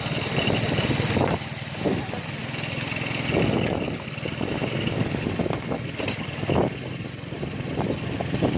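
Motorcycle engine running steadily while riding along a road, with irregular thumps and gusts across it, the loudest about a second in.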